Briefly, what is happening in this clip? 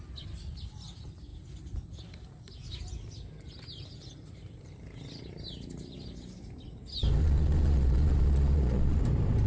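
Small birds chirping in short calls over a quiet outdoor background.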